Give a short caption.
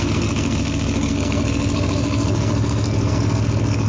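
Supercharged drag-car engine idling loudly.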